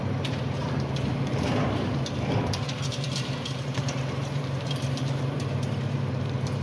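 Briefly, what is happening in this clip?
Caterpillar high-reach demolition excavator at work: its diesel engine runs with a steady hum while the crusher jaw on the long boom bites into the concrete of the tower's top floor, giving irregular cracking and crunching.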